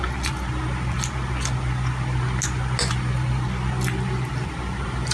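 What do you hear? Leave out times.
Eating sounds: scattered soft clicks of metal forks on serving plates and mouth sounds as pasta is twirled and eaten.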